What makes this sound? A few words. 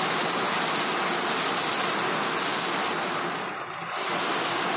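rain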